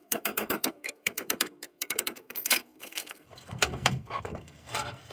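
Rapid metal clicks and rattles, then scraping, as a rusted front wheel hub and bearing assembly is worked loose and pulled out of the steering knuckle. The clicks come thickest in the first half.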